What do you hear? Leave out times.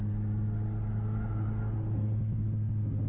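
Volkswagen Voyage's four-cylinder engine heard from inside the cabin under hard track driving.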